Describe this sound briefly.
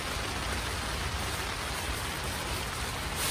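Sea to Summit Comfort Plus Insulated air sleeping pad being rolled up with its valve open: a steady hiss of air being pushed out.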